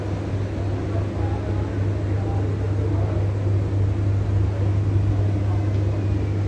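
Exhibition hall background: a steady low hum with faint, indistinct chatter of people nearby.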